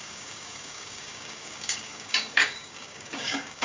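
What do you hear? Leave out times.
Rava pizza base cooking on a non-stick tawa over a low gas flame, giving a faint steady sizzle.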